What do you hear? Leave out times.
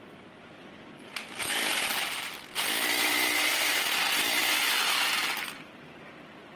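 Boray Z1A-BR-28 hammer drill run briefly with no load.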